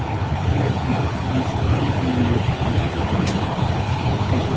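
Steady machinery noise of a Boeing 777 on the ground with its systems running, heard inside the flight deck, with a single sharp click about three and a half seconds in.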